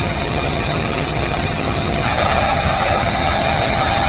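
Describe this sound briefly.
F-35B Lightning II's F135 jet engine running steadily at low power, a loud rush with a high, steady whine, kept turning while the jet takes on fuel at a hot-pit refuel. Its loudness and tone jump at cuts.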